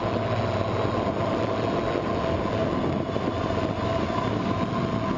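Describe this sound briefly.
Electric motors and propellers of a multirotor FPV drone running in flight, heard by the camera mounted on the drone: a loud, steady whir with a high hum.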